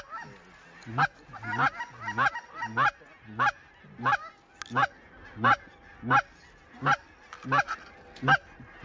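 Goose honks in a steady, evenly paced series, roughly three every two seconds, each call loud with a quick break in pitch.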